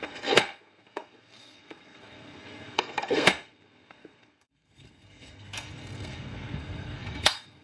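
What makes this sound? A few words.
knife chopping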